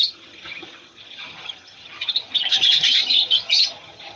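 Caged birds chirping: one short high chirp just after the start, then a quick run of sharp, rapid chirps about two to four seconds in.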